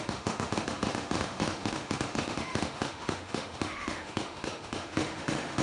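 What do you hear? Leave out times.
Sustained small-arms gunfire in a firefight.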